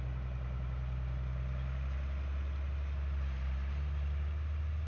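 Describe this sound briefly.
Fendt tractor diesel engines running as the tractors drive.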